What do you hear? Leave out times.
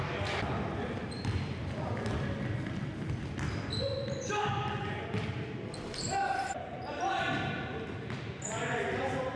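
Live sound of an indoor basketball game in a reverberant gym: the ball bouncing on the hardwood court amid players' indistinct calls and shouts.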